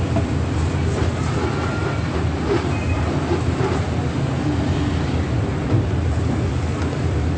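A steady low rumble of mechanical or street background noise, with a few faint clatters above it.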